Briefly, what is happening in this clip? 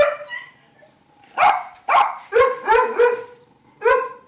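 A dog barking in clusters of two to six sharp barks.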